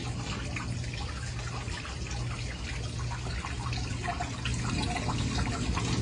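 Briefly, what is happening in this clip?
Water trickling and dripping, with light ticks and small plinks over a steady low hum.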